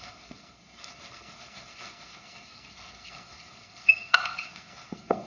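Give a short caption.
Marker pen writing on a whiteboard: faint scratching strokes.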